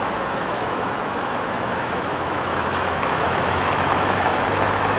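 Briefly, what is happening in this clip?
Street traffic noise.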